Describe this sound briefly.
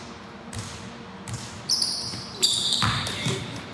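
Basketball dribbled on a gym floor in a large hall, the bounces coming in runs, with short high-pitched sneaker squeaks in bunches as the players cut and drive.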